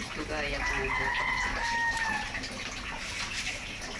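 A rooster crowing once: a single drawn-out call of about two seconds that climbs, holds and then drops away.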